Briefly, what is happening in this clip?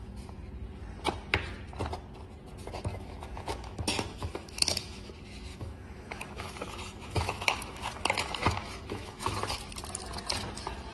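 Unboxing handling noises: cardboard packaging scraping and tapping on a tabletop, with plastic wrapping crinkling, as a dive watch's box parts and charging cable are taken out. The sounds come as irregular short scrapes, taps and rustles.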